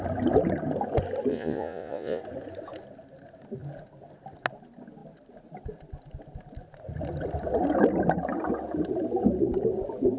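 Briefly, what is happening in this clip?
Underwater sound heard through a camera housing.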